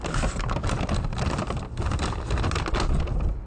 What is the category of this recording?
Sound effects > Objects / House appliances